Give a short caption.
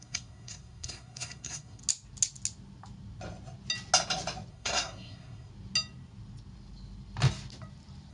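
Kitchen utensils and a metal strainer clinking and tapping against dishes and pans.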